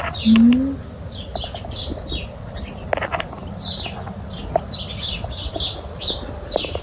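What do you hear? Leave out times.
Small birds chirping, many short high notes throughout.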